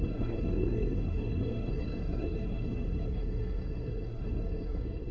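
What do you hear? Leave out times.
Tour helicopter's turbine and rotor heard from inside the cabin while on the ground: a dense, steady rumble with a fixed turbine whine above it, slowly getting quieter.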